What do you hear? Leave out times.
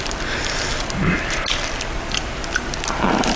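Gloved hands fold a napa-cabbage bossam wrap, making scattered small clicks and crackles.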